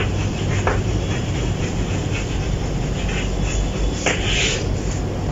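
Chalk writing on a chalkboard: faint scratching strokes with a few light taps of the chalk, and a longer scrape about four seconds in as the heading is underlined.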